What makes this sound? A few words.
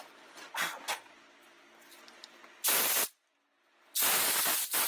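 air blow gun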